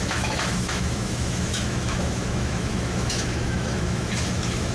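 Clinks and clatter of dishes, pans and metal utensils in a busy commercial kitchen, several in quick succession in the first second and a few scattered after, over a steady low hum of kitchen equipment.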